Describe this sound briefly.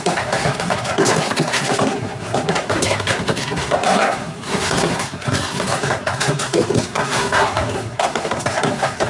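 Stainless steel hotel pans clanking and scraping against each other and the steel sink as they are scrubbed and stacked by hand in a three-compartment sink, with water splashing. A busy, continuous clatter of knocks and clinks that briefly lulls a few times.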